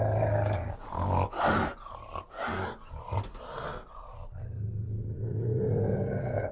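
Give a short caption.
An animal growling.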